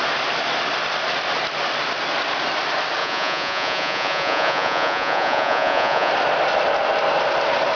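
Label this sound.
model train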